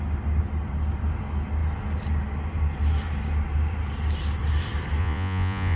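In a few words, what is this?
kitten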